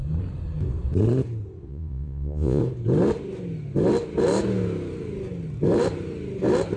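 BMW E92 M3's V8 engine being revved hard in a series of quick throttle blips, about seven or eight, each rising sharply in pitch and falling back.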